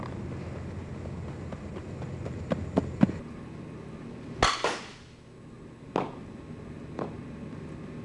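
A softball bat striking a ball in an indoor batting area: one loud, sharp crack with a brief ring about four and a half seconds in, followed by two fainter knocks about a second apart. A few light clicks come before it.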